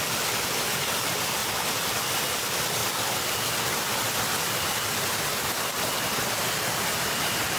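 Mountain stream running over rocks in small cascades: a steady, loud rush of water.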